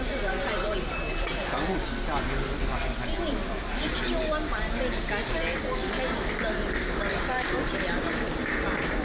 Taipei city, Taiwan - Railway platform
Taipei Main Station, Railway platform, Binaural recordings
Běipíng West Rd, 3號台北車站旅遊服務中心, 24 June 2012